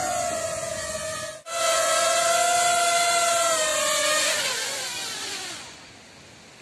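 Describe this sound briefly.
Small toy quadcopter drone with propeller guards, its motors and propellers whining.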